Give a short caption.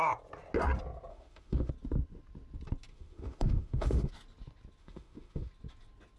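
Aluminium radiator with its fans attached clattering and knocking on a wooden desk during a small mishap while it is handled.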